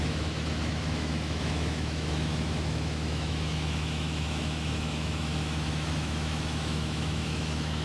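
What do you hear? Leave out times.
Piper PA-28-161's four-cylinder Lycoming engine and propeller running steadily in flight, heard inside the cabin with a rush of air.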